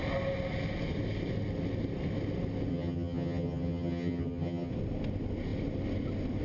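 Single-engine light plane's piston engine and propeller running at low power during the landing rollout, a steady drone mixed with runway rumble, heard from inside the cockpit.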